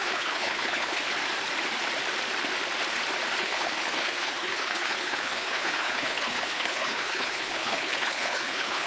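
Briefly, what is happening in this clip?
Steady rush of running water, an even hiss without pauses or rhythm.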